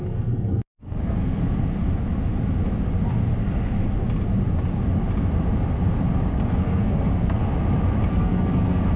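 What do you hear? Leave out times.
Electric passenger train running at speed, heard from inside the carriage.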